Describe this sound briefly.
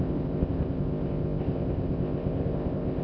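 Heavy wind buffeting the action camera's microphone as the bike moves at speed: a loud, steady, low rumbling rush that drops briefly a few times.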